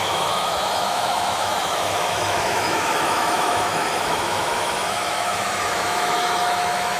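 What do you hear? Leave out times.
Kitfort corded stick vacuum cleaner running steadily as it is pushed over a thick shag rug, a constant motor whine with a high steady tone.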